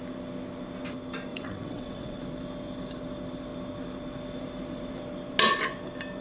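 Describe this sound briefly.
A metal fork or spoon clinking and scraping against a ceramic plate and baking tray: a few sharp clinks.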